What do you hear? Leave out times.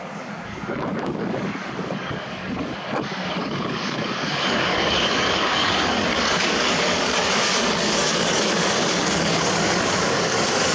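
Boeing 777-200ER's twin GE90 turbofan engines on final approach.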